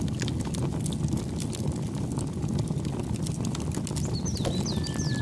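A fire crackling, with a dense low roar under many sharp pops. From about four and a half seconds in, a few birds chirp over it.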